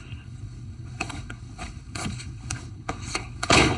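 Mochi packaging rustling and crinkling as it is opened by hand, in short scattered bursts, with one louder crackle about three and a half seconds in.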